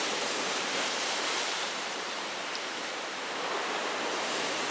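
Ocean surf breaking and washing over a rocky shoreline: a steady rush of whitewater, a little louder just at the start.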